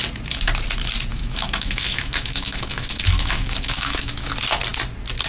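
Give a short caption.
Shiny foil trading-card pack wrapper being torn open and crinkled by hand.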